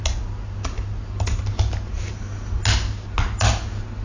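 Typing on a computer keyboard: irregular single keystrokes, with two louder key hits near the end.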